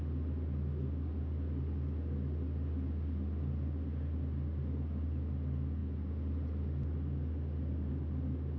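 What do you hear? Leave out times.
A steady low mechanical hum at a constant level throughout, with a few faint clicks of parts being handled.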